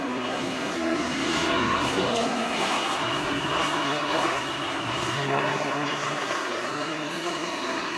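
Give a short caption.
Align T-Rex 700 RC helicopter, powered by a Wren 44 model gas turbine, flying overhead: a steady turbine whine over the hum of the rotor.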